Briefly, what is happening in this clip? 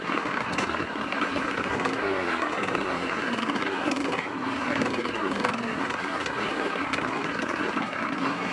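Off-road dirt bike engine heard from the rider's position, its revs rising and falling constantly as the throttle is worked on a slow, rocky trail.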